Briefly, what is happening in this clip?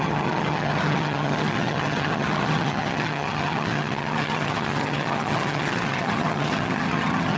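A field of Pure Stock race cars running together around a short oval, their engines making a steady, dense drone that rises and falls a little as the pack goes round.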